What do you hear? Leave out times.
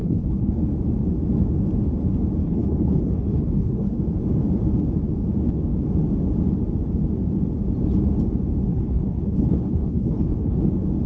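Steady low roar inside the cabin of a Boeing 737-500 in flight, the engine and airflow noise of its CFM56-3 turbofans heard from a window seat over the wing. It is a deep, even rumble with no change in pitch or level.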